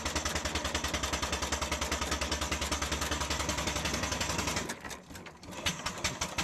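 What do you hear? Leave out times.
Miniature steam traction engine under way: rapid, even exhaust beats with the clatter of its motion and gearing.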